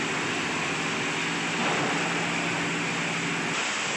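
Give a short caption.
Compost chopper driven by a small single-cylinder diesel engine running steadily, with the rushing noise of the blades shredding compost material.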